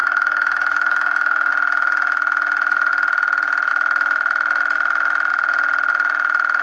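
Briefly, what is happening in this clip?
A steady, high-pitched whine over hiss.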